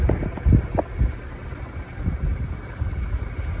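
A few soft knocks and rustles of handling in the first second or so, then a faint steady hum of a small electric motor.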